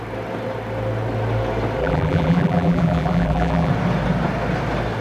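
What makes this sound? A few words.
train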